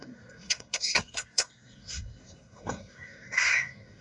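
Crows cawing: a harsh call about a second in and another near the end, with a few sharp clicks around the first call.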